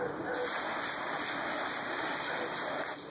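Garden hose spraying water, a steady splattering hiss that tails off about three seconds in.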